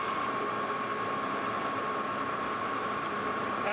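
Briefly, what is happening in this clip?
Lodge & Shipley geared-head engine lathe running at low speed, about 136 rpm, with a steady gear whine; it spins a rough cast iron pulley while the boring bar is fed in without cutting yet.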